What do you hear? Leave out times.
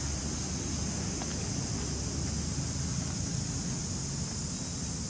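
Steady outdoor background noise: a low wind-like rumble on the microphone with a constant high hiss above it, unchanging throughout.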